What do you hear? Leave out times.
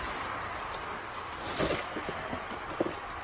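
Rummaging in a cardboard box: crumpled newspaper rustling, with scattered knocks and clunks as a metal box is shifted and lifted out.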